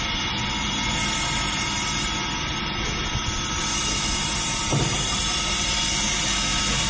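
Radiator-cutting vertical band saw running steadily, a dense machine hum with several steady tones. A single knock comes about four and a half seconds in as the heavy scrap radiator is set down on the saw table.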